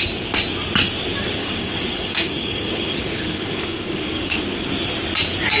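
Peg hammer driving a metal tent peg into gravel ground: sharp metallic strikes, five in quick succession about a third of a second apart, two single strikes, then three more in a quick run near the end.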